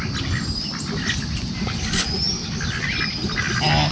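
Backyard poultry flock: faint chirps and small calls, with one short bird call near the end, over a low rumble.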